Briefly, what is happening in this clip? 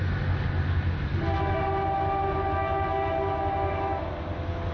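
Two diesel locomotives running light engine, 4911 leading L277, approach with a steady engine drone.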